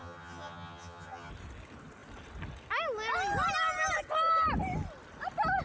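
A child's high-pitched voice calling out loudly from about two and a half seconds in, with a second short call near the end. Before that, muffled rubbing and handling noise from the phone being carried in a pocket.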